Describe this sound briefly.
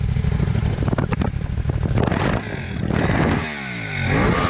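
Yamaha XSR700's parallel-twin engine idling through aftermarket exhausts.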